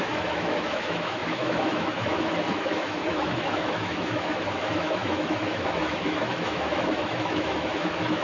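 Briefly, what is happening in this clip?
Fast-flowing shallow stream rushing over rocks and small rapids: a steady, unbroken sound of running water.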